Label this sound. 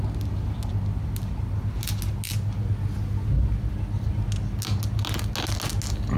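marbles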